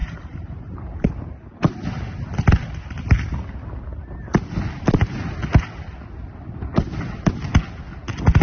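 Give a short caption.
Aerial firework shells bursting overhead.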